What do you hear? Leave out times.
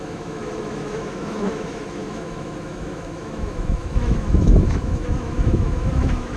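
Honeybees buzzing at the hive entrance: a steady hum of many bees, with single bees flying close past.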